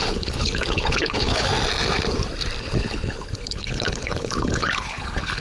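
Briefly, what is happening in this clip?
Water sloshing and gurgling around a camera held at the waterline as it goes under and comes back up, with irregular splashes from a dog paddling close by.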